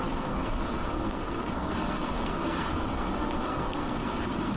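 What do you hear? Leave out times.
Steady rush of wind on the microphone and tyre noise from an e-bike rolling along a paved path.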